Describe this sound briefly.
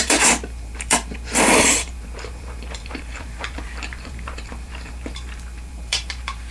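A person slurping udon noodles and chewing them.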